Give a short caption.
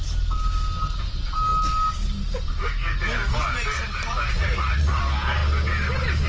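School bus engine and road noise heard from inside the cabin, a loud, steady low rumble, with passengers talking in the background.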